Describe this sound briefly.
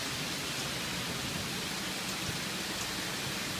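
Heavy rain pouring down steadily in a storm, swelling slightly now and then.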